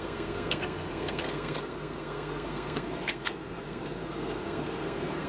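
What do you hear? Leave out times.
Light metallic clicks and taps as an aluminium workpiece is set between the jaws of a milling machine's three-jaw chuck and the chuck key is fitted, over a steady workshop hum.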